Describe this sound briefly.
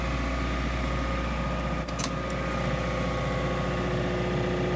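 A 25 kW WhisperWatt diesel generator running steadily.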